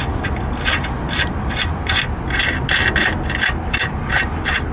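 Hand ratchet clicking in short strokes, run after run of sharp clicks, as the castle nut is tightened onto the lower ball joint stud.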